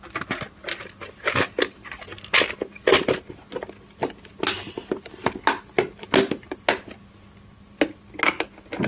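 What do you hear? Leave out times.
Irregular clicks, taps and knocks from hands fitting a hoverboard's shell cover onto its frame and working its screws with a screwdriver.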